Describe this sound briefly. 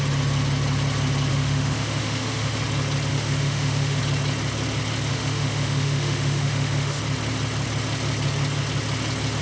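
Jeep Wrangler YJ engine idling steadily at about 800–900 rpm, with its belt-driven onboard air compressor (a converted Sanden air-conditioning compressor) switched on, pumping air at idle. A steady hiss runs over the engine.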